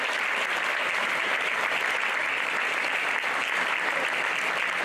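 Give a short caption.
Audience applauding steadily.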